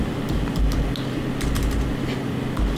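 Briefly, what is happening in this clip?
Typing on a computer keyboard: a slow, uneven run of quiet key clicks as a single word is typed.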